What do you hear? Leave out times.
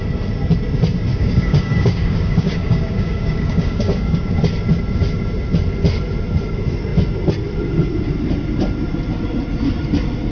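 Tirupati–Chamarajanagar Express running at speed, heard from on board: a loud steady rumble of the wheels on the rails with many small irregular knocks and a faint steady high tone.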